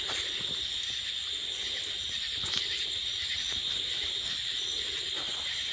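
Night insects, crickets, singing in a steady high continuous chorus, with a sharp click just after the start and faint rustling underneath.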